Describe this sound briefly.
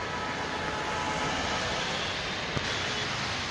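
Traffic on a rain-soaked street: a steady hiss of rain and tyres on wet asphalt.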